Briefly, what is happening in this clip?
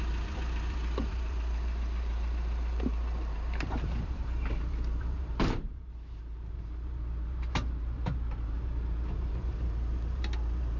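Inside the cabin of a 2012 Volkswagen T5 panel van with its 84 hp 2.0 TDI four-cylinder diesel, on the move: a steady low engine and road drone, with scattered knocks and rattles.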